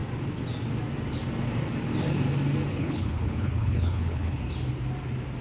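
Background traffic rumble, swelling in the middle as if a vehicle passes close, with small birds chirping faintly at short intervals.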